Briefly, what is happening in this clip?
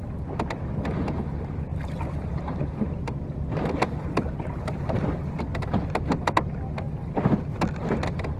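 Choppy lagoon water splashing and slapping irregularly against the wooden bow of a Venetian rowing boat under way, with a steady low hum underneath.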